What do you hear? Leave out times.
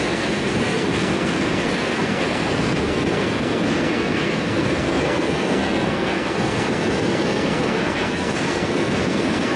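Freight train cars rolling past close by: a loud, steady rumble of steel wheels on the rails with a clickety-clack.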